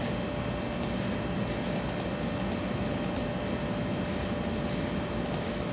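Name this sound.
computer mouse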